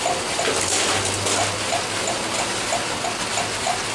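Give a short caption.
Rapid, steady ticking over a low hum.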